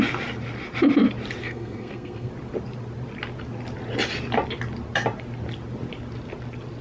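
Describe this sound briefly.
A person slurping up creamy fettuccine noodles and chewing, in short wet bursts.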